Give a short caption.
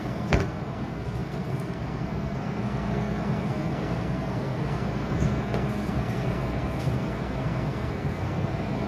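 MTR Island Line M-Train pulling out of a station and running through the tunnel, with a steady rumble of wheels on rail.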